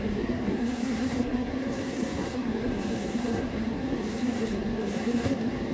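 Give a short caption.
Airbrush spraying solvent-based lacquer paint in short passes.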